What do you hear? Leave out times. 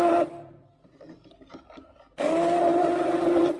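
Sonifer single-speed hand blender's motor whining with a steady pitch while it blends the last lumps of rice into porridge, run in short pulses.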